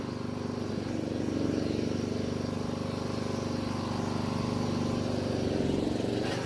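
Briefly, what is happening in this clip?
Castle Garden ride-on lawn mower engine running steadily at full throttle.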